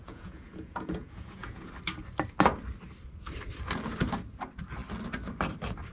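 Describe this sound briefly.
Irregular rubbing, scraping and knocking as a large rubber hose is handled and pushed onto a metal pipe by hand, with a few sharper knocks scattered through.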